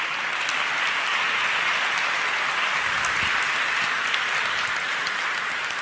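Large audience applauding, a dense, even patter of many hands clapping that eases off slightly near the end.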